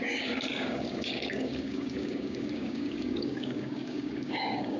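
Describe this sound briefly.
Water running from a tap into a sink, with splashing as a face is washed.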